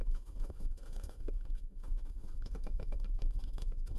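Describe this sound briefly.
Plastic spoon stirring a wet, gritty sugar-and-salt slime mixture in a glass bowl, with many small scrapes and clicks against the glass over a steady low hum.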